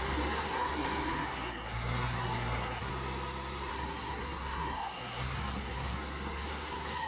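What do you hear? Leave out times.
Forestry skidder's diesel engine running under load as it drags logs, its pitch and level shifting up and down.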